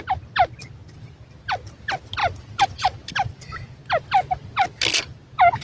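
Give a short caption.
Grey francolin calling: short runs of quick, sharp notes.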